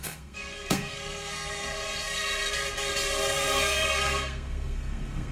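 A horn sounding one long steady blast of about four seconds, several tones held together, over a low rumble. A sharp knock comes about a second in.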